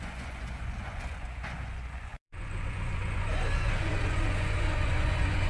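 Diesel engine of a JCB 3DX backhoe loader running while it works. After a sudden break about two seconds in, a louder, steady engine hum carries on.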